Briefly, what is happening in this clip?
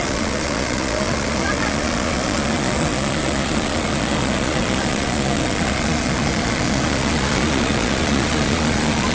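Multicrop thresher running steadily while being fed paddy, a continuous low machine hum with the rush of threshing.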